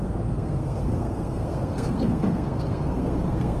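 A motorbike riding along a city street, heard from the rider's own bike: a steady low rumble of engine and road noise.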